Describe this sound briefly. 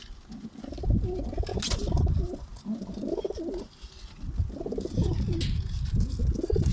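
Domestic racing pigeons cooing: a run of low, warbling coos from the flock.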